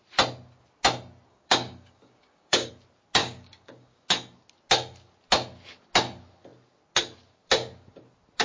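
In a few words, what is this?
hammer and chisel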